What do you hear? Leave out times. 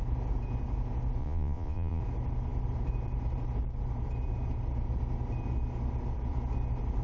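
Toyota AE86 at expressway speed: a steady engine and road rumble. Over it, the kinkon speed-warning chime rings again and again at an even pace.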